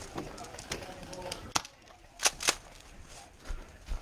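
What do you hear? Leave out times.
Footsteps on leaf-strewn ground and light knocks of gear as a player moves.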